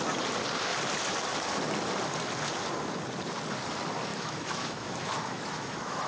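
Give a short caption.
Jet roar of Blue Angels F/A-18 Hornets flying in formation, a steady rushing noise mixed with wind buffeting the camcorder microphone.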